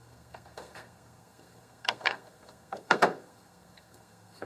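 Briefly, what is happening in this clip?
Scattered sharp clicks and knocks as a loose plastic tail light assembly on a 2008 Dodge Ram 1500 is handled, along with a folding Torx key set.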